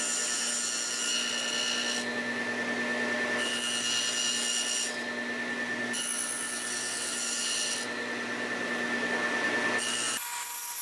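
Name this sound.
table saw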